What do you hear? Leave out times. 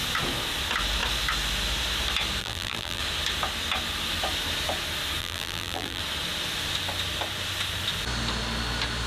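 Steady hiss of steam from a narrow-gauge steam locomotive standing steamed up, with scattered sharp metallic clinks and taps as crew work on its front end.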